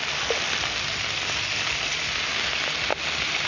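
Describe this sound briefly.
Bacon sizzling in a cast iron skillet over wood-fire coals.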